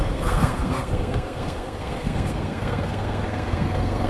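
Honda CG 160 Fan motorcycle's single-cylinder four-stroke engine running as the bike rides along, with a steady low rumble of engine, wind and road noise.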